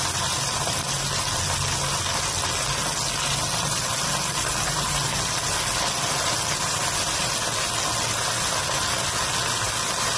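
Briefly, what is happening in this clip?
Cornflour-coated anchovies deep-frying in hot oil.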